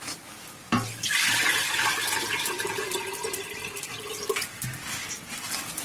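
Water pouring from a large aluminium storage vessel into a smaller metal pot, a steady splashing stream lasting about three and a half seconds. A metal clank comes just before the pour and a clunk comes just after it ends.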